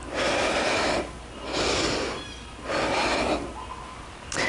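A woman's heavy, effortful breathing during crunches: three forceful breaths about a second apart, in time with the repetitions.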